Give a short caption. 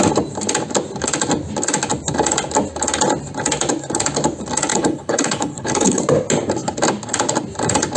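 Ratchet wrench clicking rapidly in short runs while undoing a 13 mm bolt.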